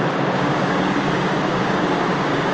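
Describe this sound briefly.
Paint spray booth's ventilation fans running: a steady rush of air with a low hum.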